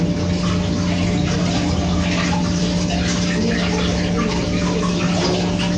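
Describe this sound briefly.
Pork simmering in Inca Kola in a pot: a steady bubbling and crackling hiss over a constant low hum.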